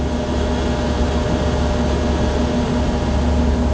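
Steady machinery hum of a runoff water-treatment plant: a strong low drone with a few steady tones above it and an even hiss, unchanging throughout.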